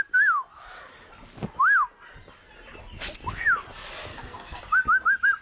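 A person whistling short, quick notes: a fast run of several at the start, single up-and-down whistles at about one and a half and three and a half seconds in, and another fast run near the end. A sharp click sounds between the single whistles.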